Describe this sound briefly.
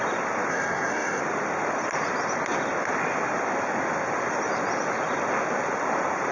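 Steady outdoor background hiss.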